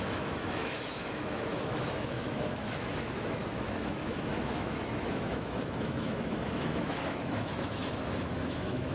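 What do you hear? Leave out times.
Double-stack intermodal well cars of a freight train rolling past close by: a steady rumble and clatter of steel wheels on rail.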